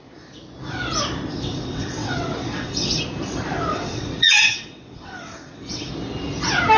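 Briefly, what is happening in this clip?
Alexandrine parakeets calling.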